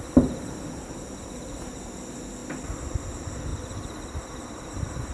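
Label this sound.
fireworks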